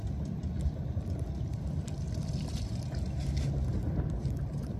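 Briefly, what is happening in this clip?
Shallow floodwater splashing and wet debris rustling as gloved hands clear a clogged street storm drain, with short crackles and clicks over a steady low rumble.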